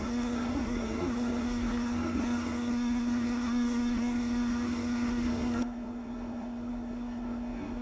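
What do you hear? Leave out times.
B7 Volkswagen Passat's ABS pump motor running under scan-tool activation, a steady loud electric hum, while the brakes are bled to purge air trapped in the ABS module behind a soft pedal.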